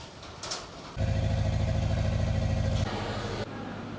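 Enclosed standby generator set running: a loud, steady low engine drone that starts abruptly about a second in, steps down about three seconds in and falls away shortly after.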